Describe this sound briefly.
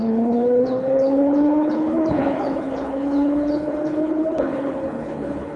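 Hillclimb race car engine accelerating hard, unseen, its pitch rising through each gear and dropping back at several upshifts.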